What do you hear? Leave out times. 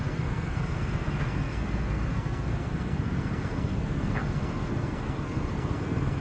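Motorcycle engine running and steady road-traffic noise, heard from the motorcycle's seat while riding slowly among trucks.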